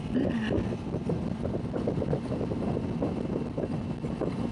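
A 300 cc sport motorcycle running steadily at highway speed, engine hum mixed with the rush of wind on the microphone.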